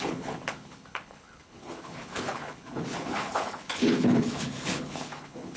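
Scattered knocks and clatter of handling and moving about, with one louder thud and a short ringing about four seconds in.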